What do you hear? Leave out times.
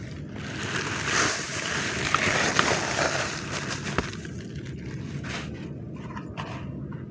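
Dry, dusty sand being crumbled and crushed by hand in a bucket, a dry crunching rustle.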